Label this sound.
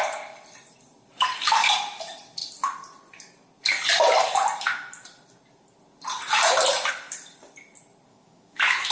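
water splashing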